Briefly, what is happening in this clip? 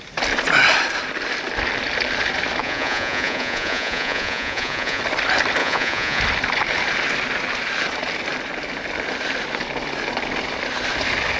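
Mountain bike rolling fast over a dirt and loose-gravel desert trail, its tyres giving a steady crunching rush.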